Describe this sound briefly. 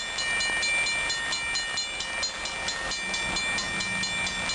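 Steady rain falling on a wet road.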